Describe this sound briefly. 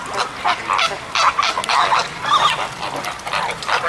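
A flock of flamingos calling.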